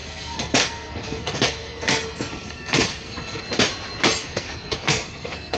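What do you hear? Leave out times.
Indian Railways ICF passenger coaches rolling past, their wheels clicking sharply over rail joints in groups over a steady rumble.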